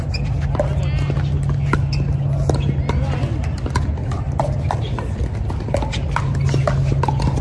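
Pickleball paddles hitting a hard plastic pickleball in a rally, sharp pops that come faster from about four and a half seconds in as the players trade quick volleys at the net, over a steady low hum.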